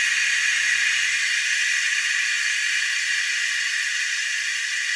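Steady hiss of compressed air running through an OEM Tools #24937 pneumatic fluid extractor as it pulls a vacuum and draws engine oil up the dipstick tube into its tank.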